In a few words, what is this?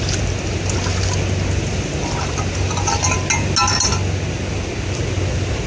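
splash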